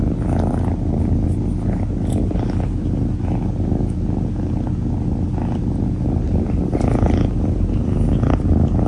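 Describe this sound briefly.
Red tabby kitten purring steadily and close up, with many small scattered clicks and rustles over the purr.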